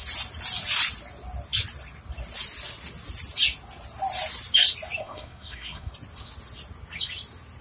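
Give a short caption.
Leaves and stems rustling in irregular bursts as weeds are pulled by hand from a ground-cover bed, with a few sharp clicks.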